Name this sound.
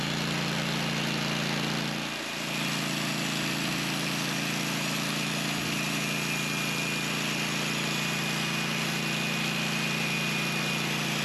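sawmill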